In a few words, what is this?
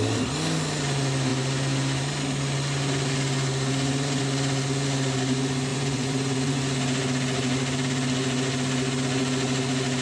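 blender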